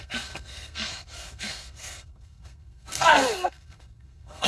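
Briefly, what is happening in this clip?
A man breathing hard in quick, regular gasps.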